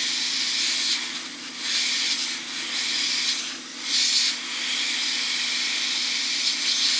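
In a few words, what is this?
hot air gun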